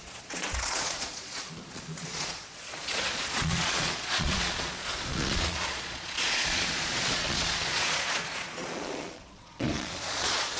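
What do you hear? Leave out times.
Clear plastic protective wrap being pulled off a folding table and crumpled, crinkling irregularly.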